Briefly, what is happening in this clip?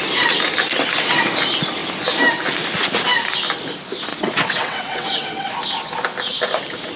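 Cane Corso eating dry kibble from a stainless steel bowl: a steady run of quick crunches and clicks, with a few louder knocks of the bowl.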